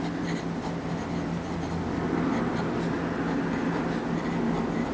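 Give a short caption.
Pilot Plumix fountain pen's medium stub italic steel nib scratching faintly across paper as a line of handwriting is written, with small ticks as the nib lifts and touches down between strokes.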